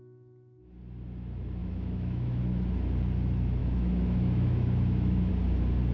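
A last guitar note dies away. About a second in, a low, steady engine drone with a slowly pulsing hum swells up over a couple of seconds, then holds steady.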